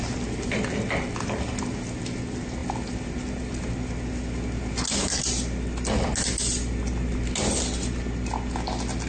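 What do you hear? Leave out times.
Scattered light clinks and taps of a wire-mesh kitchen strainer against a stainless steel pot and a glass bowl of ice water, over a steady low hum.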